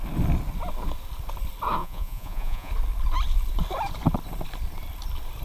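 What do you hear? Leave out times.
Inflatable kayak drifting on a shallow brook: scattered knocks, rubs and small water sounds from hands and body against the vinyl hull, over a steady low rumble.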